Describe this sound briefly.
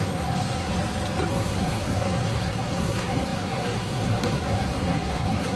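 Chicken liver, onions and garlic sizzling in a frying pan over a steady mechanical hum.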